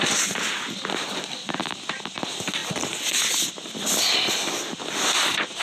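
A sheet of paper rustling and crackling in the hands as it is folded and creased, in a string of short crinkles and clicks.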